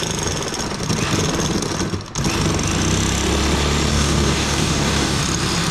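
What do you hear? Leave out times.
Cordless reciprocating saw cutting through a car's finned heater core clamped in a vise.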